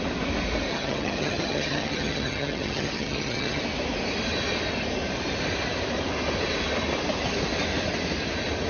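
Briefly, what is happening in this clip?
Freight train cars rolling past at speed: a steady rumble of steel wheels on the rails with clickety-clack over the rail joints.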